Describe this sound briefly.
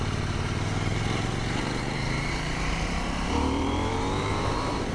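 Motorcycle engine accelerating from low speed.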